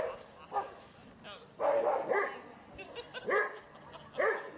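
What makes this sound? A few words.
dog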